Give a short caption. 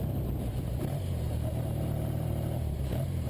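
1966 Triumph TR6R Trophy's 650cc vertical-twin engine running as the motorcycle is ridden, its note rising and falling with the throttle.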